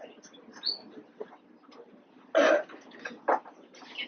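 Low murmuring and whispering from a roomful of children, broken about two and a half seconds in by one loud, short burst of sound close to the microphone and a smaller one about a second later.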